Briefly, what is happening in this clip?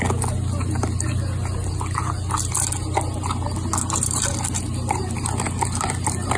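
An American Cocker Spaniel eating dry kibble from a bowl: irregular crunching and chewing with sharp clicks, over a steady low hum.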